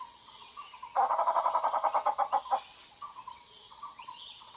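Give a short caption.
Gray peacock-pheasant calling.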